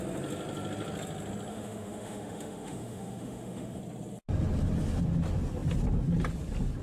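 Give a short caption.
A vehicle's engine running as it drives along a dirt track, a steady drone with a slowly rising pitch.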